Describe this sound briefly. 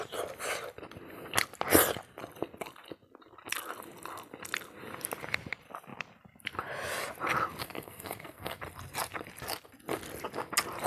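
A person chewing and biting, with irregular crunches, while eating rice and pork-trotter pickle by hand.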